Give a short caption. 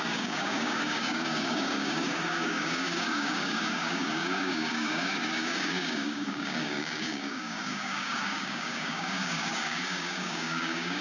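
A pack of grasstrack race bikes with underbone (bebek) class engines running hard together. Several engine notes rise and fall over one another as the riders work the throttles and shift gears.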